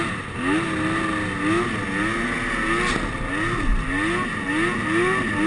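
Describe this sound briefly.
Snowmobile engine revving up and down over and over as the sled is ridden through deep snow.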